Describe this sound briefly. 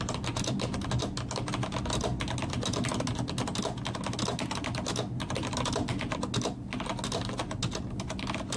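Fast, continuous typing on a Roccat Ryos MK mechanical keyboard with Cherry MX Black linear switches: a dense clatter of keystrokes and keycaps bottoming out.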